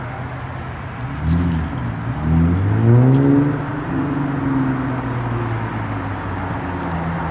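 An engine revving up, its pitch rising twice in quick succession, loudest about three seconds in, then settling into a steady drone.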